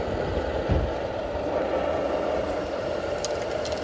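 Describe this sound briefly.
Steady hum of the radio-controlled construction models' motors and hydraulics, with bursts of gravel scraping and rattling.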